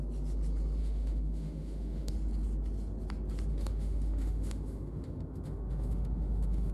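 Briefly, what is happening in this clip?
Dark ambient drone from the film's score: a deep, steady rumble under a low hum of several held tones.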